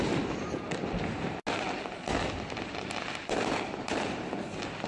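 Fireworks and firecrackers going off: a series of sharp bangs at irregular intervals over a continuous crackle, with a brief dropout about one and a half seconds in.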